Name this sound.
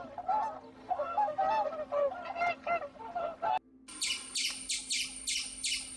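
waterfowl, squirrel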